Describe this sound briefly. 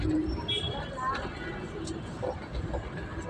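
Steady engine and road rumble heard from inside a moving vehicle's cabin, with indistinct voices over it.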